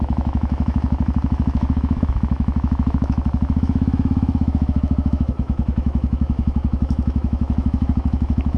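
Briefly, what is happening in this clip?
Single-cylinder trail motorcycle engine running loud and steady at an even engine speed, with no revving, and a couple of brief knocks along the way.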